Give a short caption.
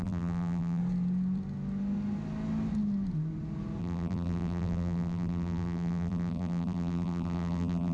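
A Mazda MX-5 NC's four-cylinder engine, heard from inside the cabin, pulling hard on track.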